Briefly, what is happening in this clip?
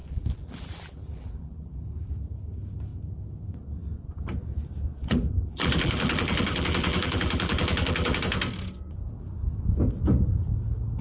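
Impact wrench hammering in three bursts as it tightens the pinion nut on a Ford 8.8 rear axle.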